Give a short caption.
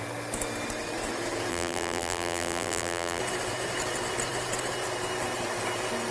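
Electric hand mixer running at high speed, its twin wire beaters whisking egg whites in a glass bowl as they whip up to stiff peaks.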